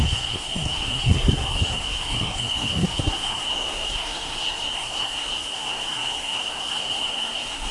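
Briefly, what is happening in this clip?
Dense chorus of frogs: a steady, high-pitched shrill peeping without a break.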